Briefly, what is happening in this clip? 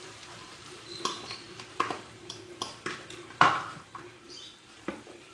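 Beaten egg poured from a bowl into a frying pan of fried potato and beef and stirred in, the bowl and a utensil clinking and knocking against the pan several times over a low sizzle.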